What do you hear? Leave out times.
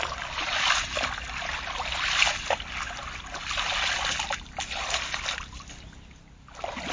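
Hands sweeping and splashing through shallow muddy water, groping in the mud for fish: irregular sloshes and swishes.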